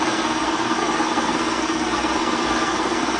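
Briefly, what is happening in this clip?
Bell & Howell 253-A 8mm film projector running: a steady mechanical hum with a constant whir that does not change.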